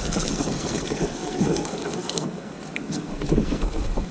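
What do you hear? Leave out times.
Kayak on the sea.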